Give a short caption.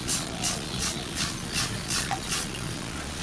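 Water splashing and trickling in an aluminium basin as a slab of pork skin is washed by hand.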